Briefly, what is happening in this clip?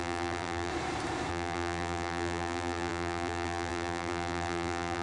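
Steady kitchen hum while a wok of curry cooks, with a few light clinks of utensils against the wok and bowl.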